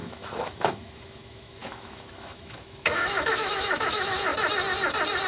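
The 1974 Toyota Corolla's engine being cranked by its starter, beginning suddenly about three seconds in with a loud, steady, pulsing whine: a first cold start attempt on an engine that has not run on its carburetor for about 25 years. Before it, a few light clicks and knocks, one sharp click about half a second in.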